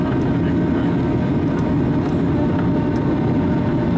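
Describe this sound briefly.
Cabin noise inside a Boeing 737-800 on approach, heard from a window seat over the wing: the steady low rumble of airflow and CFM56-7B engines, with a faint steady whine above it.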